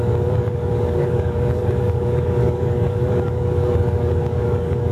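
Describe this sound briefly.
Cabin noise of a Bombardier Q400 turboprop airliner: the twin Pratt & Whitney PW150A engines and propellers droning steadily, with a constant hum tone on top. The aircraft is on approach with its landing gear down.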